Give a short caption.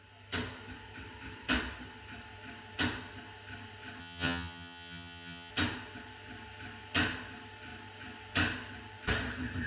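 Caterpillar diesel injector firing on a Stardex test bench.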